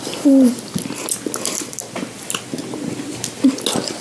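Scattered lip smacks and tongue clicks of people sucking on sour hard candy. A short falling "mm" hum comes about half a second in, and another brief one near the end.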